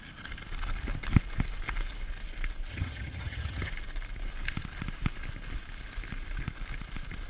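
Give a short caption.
Skis sliding and scraping over packed snow at speed on a downhill run, with wind rumbling on the action-camera microphone.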